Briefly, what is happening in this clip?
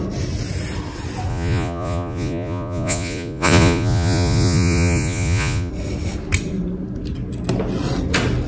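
Paper being cut with a utility knife on a cutting mat: soft scraping and rustling, with a few sharp clicks.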